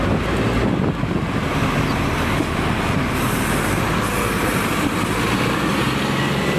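City transit bus pulling away and driving past close by, its engine running steadily.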